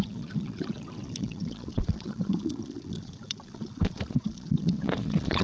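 Muffled sound of water picked up by a camera held underwater: a steady low rumble with scattered small clicks and knocks, and a cluster of louder knocks and splashes near the end.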